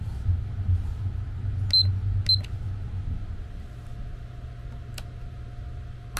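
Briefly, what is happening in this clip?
Four short, high beeps in two pairs from a sleeper-cabin alarm clock as its set buttons are pressed, over the low rumble of the running train.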